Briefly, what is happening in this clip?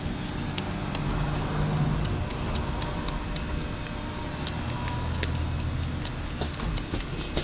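Barber's scissors snipping hair over a comb.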